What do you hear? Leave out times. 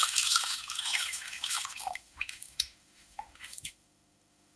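Water running into a glass bowl over sliced potatoes in a stainless mesh strainer, rinsing the starch off the slices.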